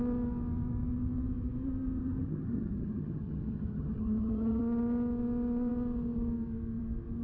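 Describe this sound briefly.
Suzuki GSX-R1000's inline-four engine heard from on board while riding, its note rising and falling in pitch as the throttle is rolled on and off, over steady wind rumble.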